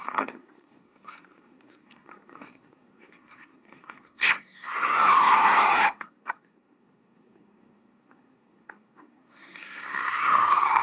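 Foam squished by hand with small crackles, then an aerosol foam can spraying foam into a cup twice. Each spray is a long hiss with a falling tone under it, the first starting about four and a half seconds in and the second, longer one near the end.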